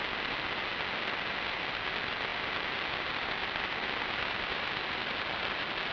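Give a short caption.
Steady static hiss from an analog FPV video link's audio channel, with a faint high steady whine underneath.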